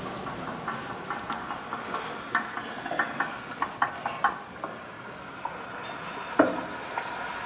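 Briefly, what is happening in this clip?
A run of light, irregular clicks and knocks over a steady room background.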